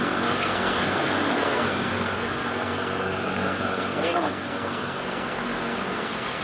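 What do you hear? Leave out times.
A motor vehicle's engine running close by, a steady drone with a slight drift in pitch.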